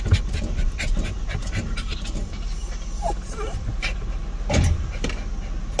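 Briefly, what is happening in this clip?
A dog panting.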